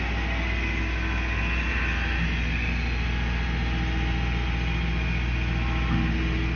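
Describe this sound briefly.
Compact diesel tractor engine running steadily under light load while it works loose topsoil.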